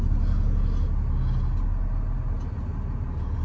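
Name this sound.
truck engine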